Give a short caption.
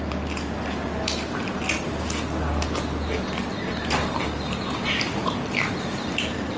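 Close-up eating sounds of someone biting and chewing a crispy fried pakoda.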